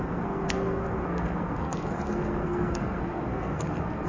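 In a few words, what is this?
sauce packet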